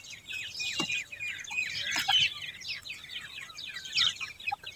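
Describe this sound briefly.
Grey francolin chicks peeping.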